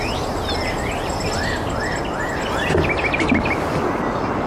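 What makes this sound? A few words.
trowel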